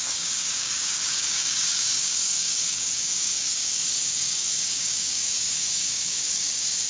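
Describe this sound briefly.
A bath bomb fizzing as it dissolves in a bowl of water.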